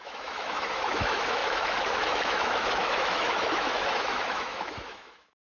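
Running, splashing water of pool water features: bubbler jets and spillover water, fading in, holding steady, then fading out near the end.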